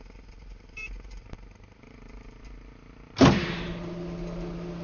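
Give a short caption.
Motorcycle ride on a gravel road: steady engine and wind noise on the microphone.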